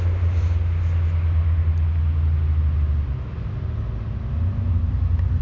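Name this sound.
light aircraft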